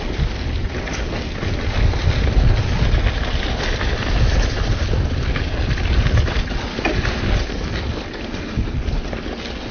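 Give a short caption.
Mountain bike riding down a dirt singletrack: wind buffeting the action camera's microphone in an uneven low rumble, over the hiss of tyres on the trail and scattered rattles and knocks from the bike over bumps.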